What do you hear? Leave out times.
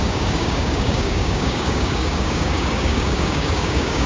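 Cyclone wind and storm-surge waves washing over a shoreline: a steady, loud rush of noise with a deep low rumble and no let-up.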